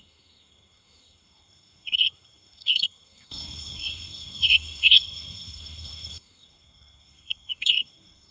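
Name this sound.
leafbird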